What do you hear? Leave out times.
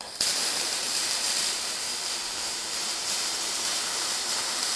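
MIG welding arc crackling on steel tube.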